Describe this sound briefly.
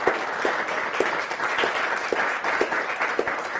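Audience applauding: many hands clapping in a dense, even patter.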